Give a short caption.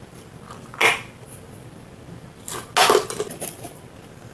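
Objects knocked and scraped across a glass tabletop as a small dog paws and noses at them: three sharp knocks, each trailing into a short scrape.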